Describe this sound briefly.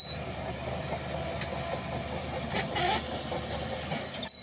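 Diesel engines of heavy earthmoving machinery, a bulldozer and a dump truck, running steadily with a continuous rattle.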